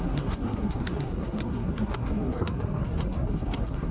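Hooves of a water buffalo bull trotting on an asphalt road while pulling a light two-wheeled cart: a quick, irregular run of sharp hoofbeats, several a second, over a steady low rumble.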